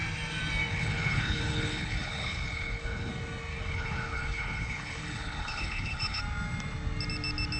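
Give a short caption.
Electric-powered Ben Buckle vintage RC model plane flying overhead. Its motor and propeller make a steady whine that rises and falls in pitch as it passes, and the fuselage resonates with the motor, which makes it noisy. Wind rumbles on the microphone underneath.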